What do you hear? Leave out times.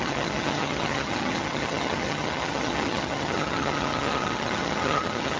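Ford garbage truck's engine running steadily as its Loadmaster rear-loader tailgate is raised to dump the load.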